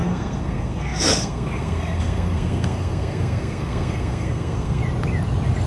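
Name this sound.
bird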